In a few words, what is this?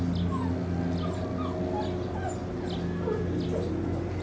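puppy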